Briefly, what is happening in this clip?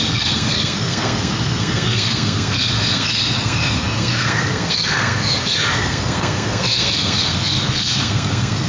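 Birds chirping and squawking, many short calls overlapping throughout, over a low steady background rumble.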